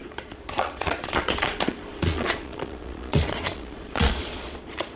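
Tarot cards being shuffled and drawn by hand: a string of quick card clicks and slaps, with a few soft thuds of the deck tapped against the table.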